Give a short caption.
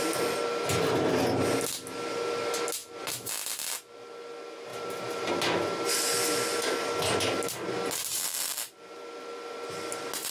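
MAG (gas-shielded MIG) welder tack-welding thin sheet steel.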